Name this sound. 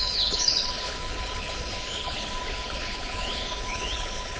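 beep tone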